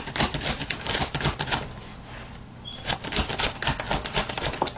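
A deck of tarot cards being shuffled by hand: quick, irregular runs of cards clicking against each other, with a short break about two seconds in.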